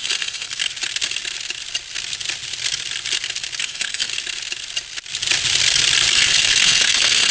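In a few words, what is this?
LEGO bricks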